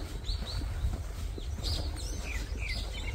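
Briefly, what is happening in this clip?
Several small birds chirping and calling.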